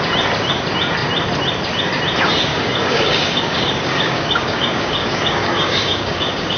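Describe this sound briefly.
Outdoor ambience.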